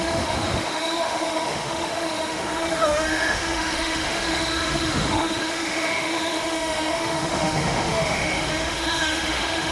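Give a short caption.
Container wagons of a freight train rolling past at speed: a steady rumble of wheels on rail, with steady ringing tones running through it.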